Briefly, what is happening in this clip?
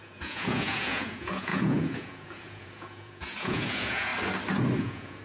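Vertical form-fill-seal pouch packing machine with a four-head linear weigher running through its bagging cycle. It makes sharp-edged bursts of noise in pairs.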